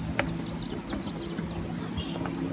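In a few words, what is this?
bird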